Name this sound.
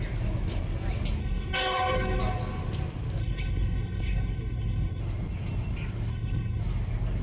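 train horn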